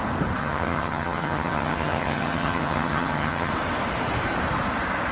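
Steady rushing noise of wind on a handheld phone's microphone while riding a bicycle.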